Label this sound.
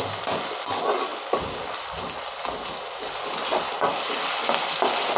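frying onions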